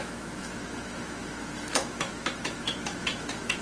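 Light metallic clicks and ticks of a thin steel tool working against the hub of a cast-iron drill-press pulley: a sharp click just after the start, another about two seconds in, then a quick, irregular run of small ticks.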